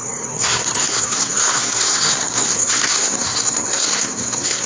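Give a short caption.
Greaseproof paper crinkling and rustling as it is folded and rolled by hand around a filled shawarma wrap, with two short pauses in the handling. A steady high whine sits underneath.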